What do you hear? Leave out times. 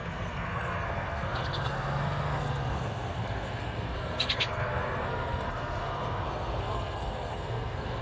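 Distant road traffic.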